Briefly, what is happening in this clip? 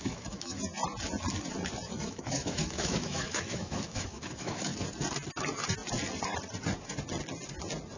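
An Irish Red and White Setter bounding through snow: a dense, irregular crunching patter of paws in the snow, with a couple of sharper knocks.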